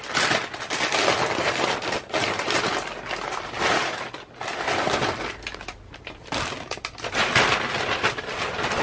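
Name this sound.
plastic bag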